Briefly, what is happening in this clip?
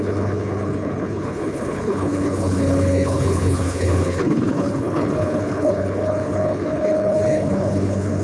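Heavy diesel engine of a loaded Caterpillar 775 off-highway dump truck running steadily under load on a quarry haul road, with a wavering whine above the low engine drone.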